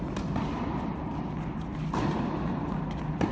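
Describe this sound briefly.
Tennis ball struck by a racket and bouncing on an indoor hard court.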